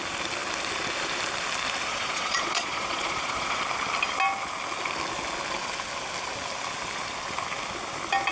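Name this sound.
frying meat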